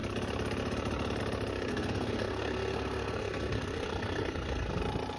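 Two-stroke dirt bike engine, fitted with a heavy flywheel weight (traction disc), running steadily as the bike is ridden.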